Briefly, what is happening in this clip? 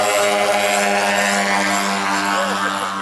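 Model aircraft engine and propeller of a large RC Extra aerobatic plane (GP 123 engine).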